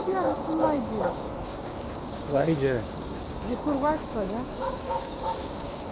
Utena district municipality, Lithuania - ice